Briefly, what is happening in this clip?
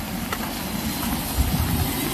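Light rain pattering on an umbrella overhead, a steady hiss dotted with many small drop taps.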